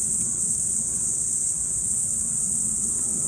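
Steady, high-pitched chorus of insects droning without a break.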